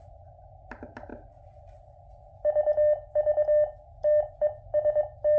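Receiver hiss from a QRP Labs QMX transceiver through a powered speaker, with a couple of clicks about half a second in. From about two seconds in, the CW sidetone keys Morse elements, each with a low thump under the tone. The thump comes from the QMX's known keying-thump problem on transmit, mild here on 40 metres.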